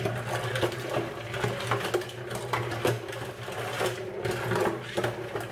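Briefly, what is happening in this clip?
Cement mixer running, its motor humming steadily while bricks and an olive tree tumble in the drum, knocking and clattering against it at irregular intervals.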